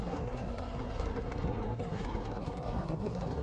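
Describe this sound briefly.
The 15-inch-gauge steam locomotive River Mite running along the line, a steady rumble of wheels and engine throughout.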